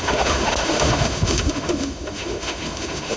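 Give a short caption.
A flock of young high-flying pigeons cooing, many soft coos overlapping throughout.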